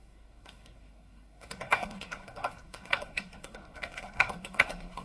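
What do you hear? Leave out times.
Typing a short sentence on a computer keyboard: a couple of lone key clicks.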